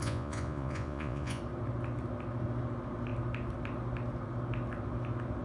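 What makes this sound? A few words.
clicks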